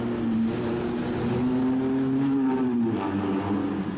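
Small scooter engines accelerating through a city intersection over steady traffic noise. One engine note climbs in pitch through the middle, then drops away about three seconds in.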